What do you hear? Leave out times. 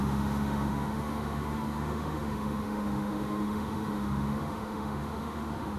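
Kubota M6240SUH tractor's diesel engine running steadily under load while its rear rotary tiller churns through flooded paddy mud.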